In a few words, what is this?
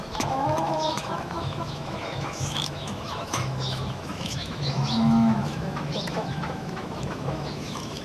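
chickens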